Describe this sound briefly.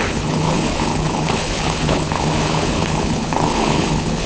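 Kitten purring, a low steady rumble.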